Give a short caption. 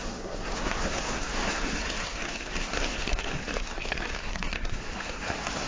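Close-miked ASMR rustling and rubbing on the microphone.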